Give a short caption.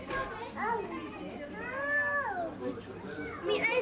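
Children's voices chattering and calling out excitedly, several at once.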